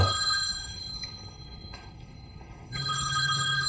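Smartphone ringtone for an incoming call: one ring fades out about half a second in, and the next starts about three seconds in, each a steady, bell-like chord of several high tones.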